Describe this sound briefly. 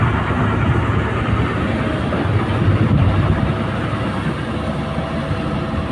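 Caterpillar E120B hydraulic excavator's diesel engine running under load as it digs and swings, with dull thumps from the bucket working the earth.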